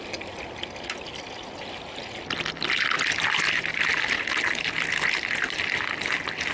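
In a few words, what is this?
liquid pouring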